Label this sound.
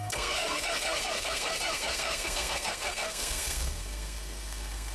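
engine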